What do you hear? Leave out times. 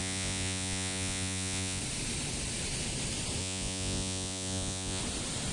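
Waterfall and the rocky stream below it rushing: a steady, unbroken wash of falling and running water.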